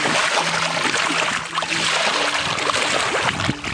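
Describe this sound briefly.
Bare feet and legs sloshing and splashing through shallow muddy water, churning up the mud of a small pond bottom.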